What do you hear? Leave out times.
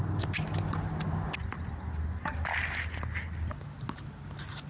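Tennis being played on an outdoor hard court: a string of sharp, irregularly spaced pops and taps from the ball being struck and bouncing, and from footsteps.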